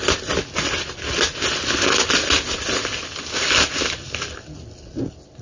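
Thin plastic bag crinkling and rustling as it is handled, in irregular bursts that die down about four seconds in.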